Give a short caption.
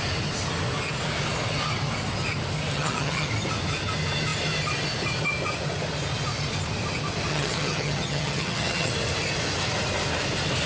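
Double-stack intermodal well cars of a freight train rolling past: a steady, loud rumble of steel wheels on rail, with faint brief wheel squeals now and then.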